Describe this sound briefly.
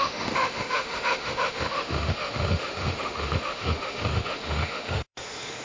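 A dog panting in a quick, regular rhythm while walking.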